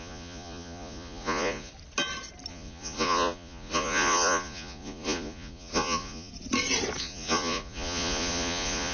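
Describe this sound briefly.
A metal spatula scraping and knocking against a metal wok as chicken and green papaya pieces are stirred in hot oil, with sizzling.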